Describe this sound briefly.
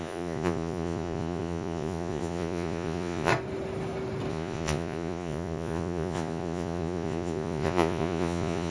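Motor-driven pottery trimming wheel running steadily, a constant hum over a dense mechanical rumble, with occasional sharp clicks and knocks.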